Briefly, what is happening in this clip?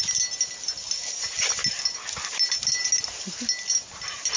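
Several dogs romping and rolling in tall dry grass: rustling and brushing, with small metallic jingles and clicks of collar tags.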